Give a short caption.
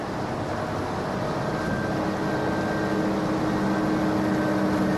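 Heavy diesel earthmoving machinery, a wheel loader and a dump truck, running steadily.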